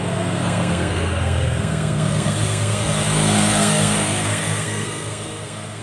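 A motor vehicle's engine running, with a low drone that swells to its loudest about three and a half seconds in and then fades away.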